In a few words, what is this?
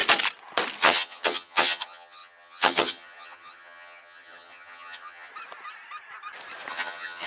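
goose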